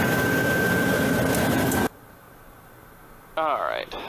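Pilatus PC-12NG's Pratt & Whitney PT6A turboprop running at idle just after a good start, heard in the cockpit as a steady roar with a high whine. About two seconds in, the sound cuts off suddenly to a much quieter background, and a short sound falling in pitch comes near the end.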